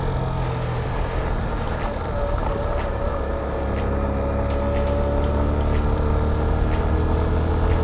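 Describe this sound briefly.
Italika Z150 motorcycle's single-cylinder four-stroke engine running under way, its pitch shifting slightly with the throttle, over steady wind rush on the rider-mounted microphone.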